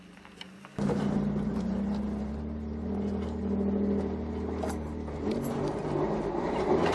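Pickup truck engine running under load off-road, its pitch wavering and shifting as it works, with scattered knocks and rattles from the truck. A faint idle gives way suddenly about half a second in to the much louder engine.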